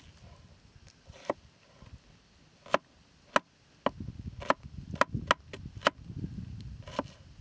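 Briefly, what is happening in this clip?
Kitchen knife chopping an onion on a wooden cutting board: irregular sharp knocks of the blade on the board, some single and some in quick runs.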